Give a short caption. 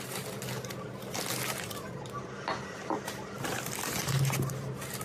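Tissue paper crinkling as items are unwrapped, with scattered sharp clicks and taps as tile coasters and candles are set down on a hard tabletop.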